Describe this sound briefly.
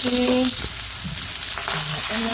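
Chicken fried rice sizzling as it is stir-fried in a hot pan, with a steady hum underneath.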